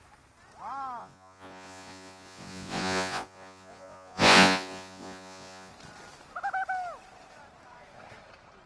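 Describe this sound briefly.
Snowboards sliding and scraping on snow.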